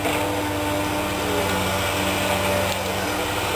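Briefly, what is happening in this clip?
Wheeled forestry harvester's diesel engine and hydraulics running steadily as the boom and harvester head move, the drone rising and falling in level.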